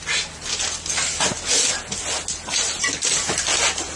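A hand tool scraping over freshly applied lime Venetian plaster in short, irregular strokes, about two a second, as rough spots and corners on the first coat are knocked down.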